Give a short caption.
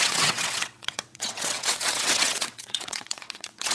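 Clear plastic bags of Lego Technic pieces crinkling and rustling as they are handled, in repeated bursts.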